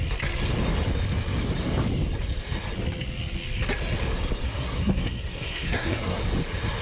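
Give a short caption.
Wind buffeting the microphone of a head-mounted camera while riding a BMX bike down a dirt jump line, with tyres rolling on packed dirt.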